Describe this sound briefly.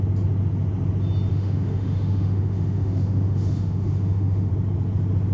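MAN NG313 articulated bus's horizontal six-cylinder MAN D2866 turbo diesel idling while the bus stands still.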